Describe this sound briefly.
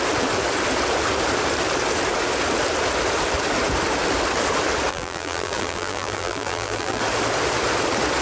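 Stream water flowing steadily.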